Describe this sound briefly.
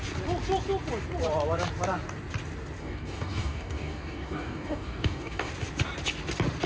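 People talking at a distance, with scattered sharp knocks.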